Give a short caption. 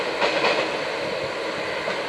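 C58 steam locomotive hauling the SL Ginga train.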